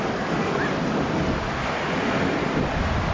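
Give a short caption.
Pacific surf washing up a sand beach among rocks.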